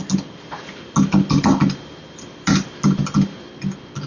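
Typing on a computer keyboard: quick keystrokes in three or four short bursts, with brief pauses between them.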